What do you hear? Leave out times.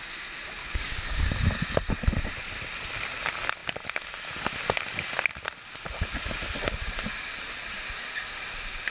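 Waterfall pouring close by, a steady rushing hiss.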